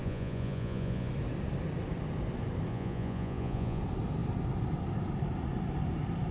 Koluszki, Poland - waterfall
Zoom H4n, dam on the river Mroga.
11 July 2012